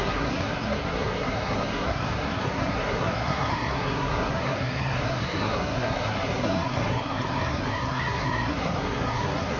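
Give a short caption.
Motorcycle engine pulling along at highway speed, its pitch drifting and changing step a few times as the rider shifts and accelerates, over a steady rush of wind and wet-road noise.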